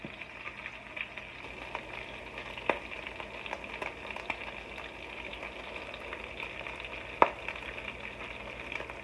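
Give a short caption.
Bacon strips frying in a skillet of their own grease, partly cooked and starting to crisp: a steady sizzle with scattered crackles and a few sharper pops.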